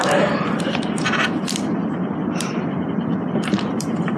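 Scattered light clicks and taps of small objects being handled on a tabletop, over a steady background hum of a room.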